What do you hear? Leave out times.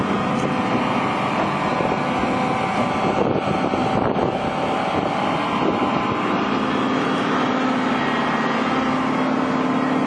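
Engine running steadily at a constant speed, a continuous drone with several steady pitched tones.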